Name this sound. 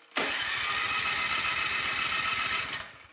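snowblower engine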